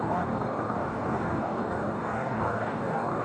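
Heavy farm machinery running steadily close by: a dense, unbroken engine noise with faint voices under it.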